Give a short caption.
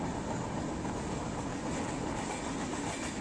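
Running noise of a passenger express train at speed, heard at an open coach door: a steady rumble of wheels on the rails with rushing air, and occasional clicks as the wheels pass over rail joints and points.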